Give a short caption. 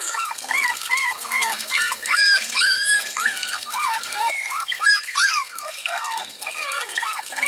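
Puppies whimpering and yelping: many short, high cries that rise and fall, often overlapping.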